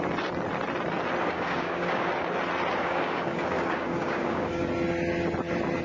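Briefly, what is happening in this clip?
Speedboat's outboard motor running at a steady pitch over the rush of water and wind on the microphone.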